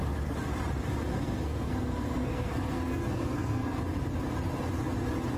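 Passenger train running close by: a steady diesel engine drone with a deep rumble and a constant hum, without break.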